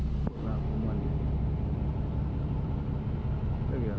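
Semi truck's diesel engine running steadily as the truck pulls off, heard from inside the cab; the sound changes abruptly about half a second in.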